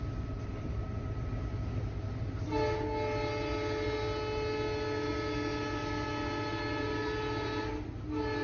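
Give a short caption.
EMD GT46PAC (WDP4) diesel-electric locomotive's air horn, heard from inside the cab.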